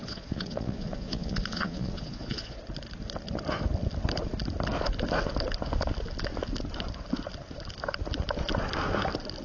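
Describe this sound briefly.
Underwater sound heard through a submerged camera: a constant crackle of tiny clicks over a thin, steady high hum.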